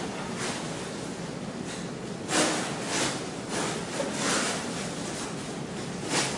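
Large fabric costume pieces swishing and rustling as they are shaken and swung, in several short swishes over a steady hiss.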